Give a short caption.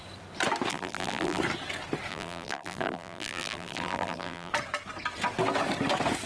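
Split firewood and old planks being pulled off a woodpile by hand and tossed aside. The wooden pieces clatter and knock together in quick, irregular knocks.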